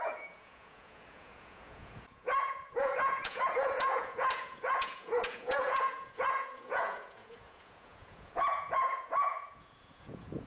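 German Shepherd puppies barking in high yips: a couple at the start, then a quick run of about a dozen barks, a pause, and three or four more near the end.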